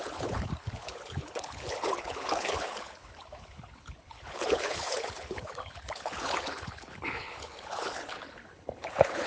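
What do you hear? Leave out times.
A person wading through river water about waist-deep, the water sloshing and swishing around them with each stride.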